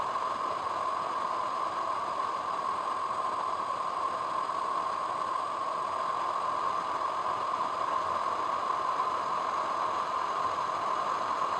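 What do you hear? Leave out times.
A car driving at a steady speed on a paved road: an even, unchanging drone of road and engine noise.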